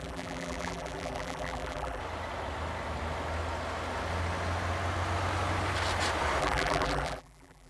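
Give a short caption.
Motor vehicle engine and road noise with a steady low hum, growing gradually louder as it approaches.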